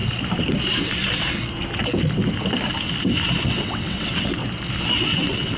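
Low rumble of wind and water lapping against the hull of a small boat drifting on choppy water, with a few soft knocks, the clearest about three seconds in.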